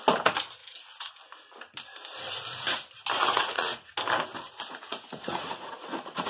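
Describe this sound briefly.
Styrofoam packing blocks squeaking, crunching and knocking against a cardboard box as they are pushed into place by hand, in irregular bursts.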